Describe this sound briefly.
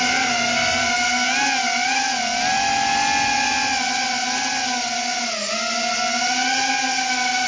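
Emax Tinyhawk 2 micro FPV drone's brushless motors whining close up, the pitch wavering up and down with the throttle.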